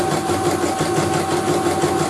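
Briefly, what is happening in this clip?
CNY E900 computerized embroidery machine stitching a test design, its needle running in a fast, even rhythm over a steady motor whine.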